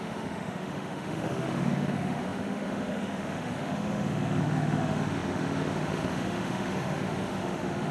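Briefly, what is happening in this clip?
Riding lawn mower's engine running steadily as the mower is driven.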